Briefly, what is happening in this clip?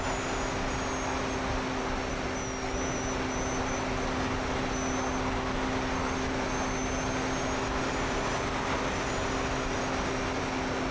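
Parkzone F4F Wildcat RC plane's electric motor and propeller running steadily in flight, heard from a camera mounted on the airframe, with a heavy rush of wind over the microphone. A faint high whine wavers up and down in pitch throughout.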